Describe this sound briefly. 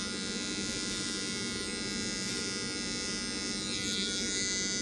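Amuliss cordless T-blade hair trimmer running steadily while it edges short hair around and behind the ear.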